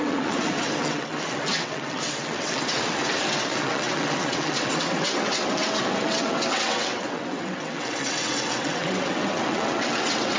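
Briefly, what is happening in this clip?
Diesel garbage truck, a Condor with an Amrep HX-450 automated side loader, running and revving as it pulls up and lifts a cart with its arm.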